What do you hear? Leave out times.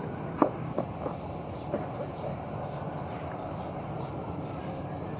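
Kitchen knife slicing vegetables on a wooden cutting board.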